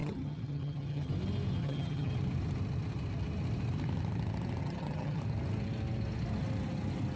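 A crowd of motorcycles idling together at a standstill, a loud, steady low rumble, with the Ural sidecar outfit's flat-twin engine closest.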